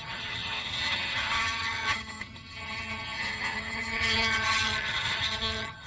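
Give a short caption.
Small handheld electric drill running steadily while drilling holes into a plastic action-figure hand. Its hum dips in pitch several times as the bit bites into the plastic.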